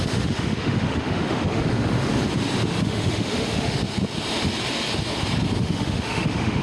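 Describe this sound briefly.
Blackpool heritage tram running along the promenade track: a steady rumble of wheels on rail and the car's running gear, with wind buffeting the microphone.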